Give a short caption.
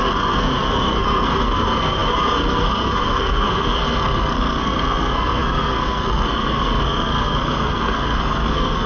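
ATV's single-cylinder engine running at a steady cruising speed while riding a snowy trail, an even drone with a constant whine and no revving.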